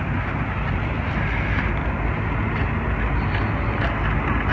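Inline skate wheels rolling steadily over asphalt, giving an even rumble.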